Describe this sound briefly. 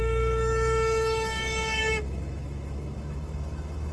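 A line of cars and pickup trucks driving past, engines and tyres running steadily, with car horns honking.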